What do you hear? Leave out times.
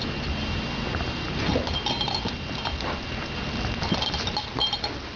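Airedale puppy snapping at soap bubbles: scattered short clicks and small squeaky sounds.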